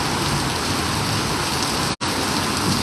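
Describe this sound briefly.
Heavy rain pouring onto a flooded paved street, a steady hiss and patter.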